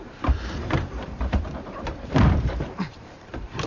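A wooden barrel being grabbed and shifted: a series of knocks and thuds, the heaviest about two and a half seconds in.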